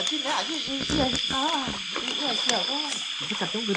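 A steady, high-pitched chorus of night insects drones throughout, with quiet voices talking over it.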